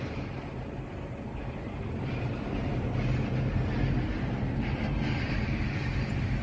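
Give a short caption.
Slow city traffic heard from inside a car's cabin: a steady low engine hum from the car and the double-decker bus just ahead, with a few brief louder moments.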